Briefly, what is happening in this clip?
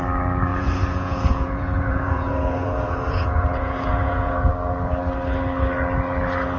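Powered paraglider (paramotor) flying overhead: its engine and propeller give a steady, even drone.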